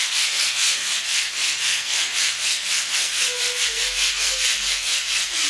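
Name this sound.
wall sanding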